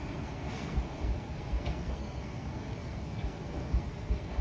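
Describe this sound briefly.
Cabin of an MTR Tung Chung Line K-Train electric multiple unit running at speed: a steady rumble of wheels on rail and running gear.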